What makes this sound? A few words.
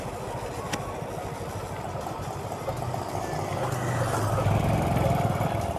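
motorcycle engine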